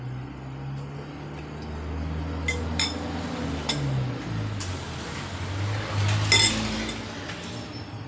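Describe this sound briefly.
Metal spoon clinking against a ceramic soup bowl a few sharp times.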